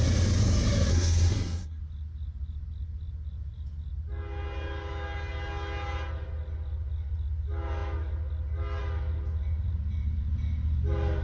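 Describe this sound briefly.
A CSX diesel freight locomotive sounds its multi-note air horn in a series of long and short blasts as it approaches a grade crossing, the usual crossing warning. Under the horn the low engine and wheel rumble grows louder.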